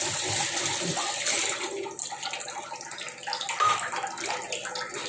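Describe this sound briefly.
Tap water running into a steel kitchen sink while dishes are washed.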